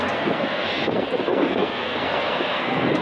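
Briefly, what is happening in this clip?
Jet engines of a narrow-body twin-jet airliner at takeoff power, a steady rushing noise as it rolls down the runway and lifts off.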